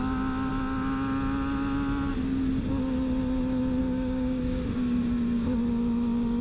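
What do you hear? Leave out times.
Sport motorcycle engine pulling at steady cruising revs under wind rush, heard from the rider's own bike.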